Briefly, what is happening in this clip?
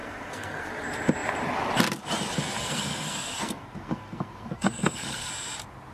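Cordless drill/driver backing out a tailgate latch screw. The motor runs with a high whine in two short spells.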